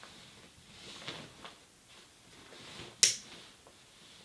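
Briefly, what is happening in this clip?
Soft rustling of bedding as a person shifts in bed.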